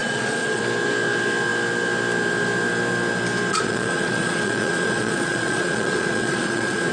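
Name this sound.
lab equipment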